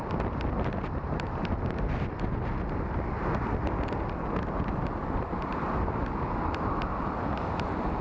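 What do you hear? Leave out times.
Riding a bicycle on a wet road: wind buffets the camera microphone in a loud, steady rumble.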